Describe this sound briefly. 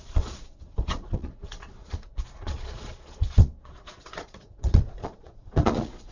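Trading card boxes and foil packs being handled on a table.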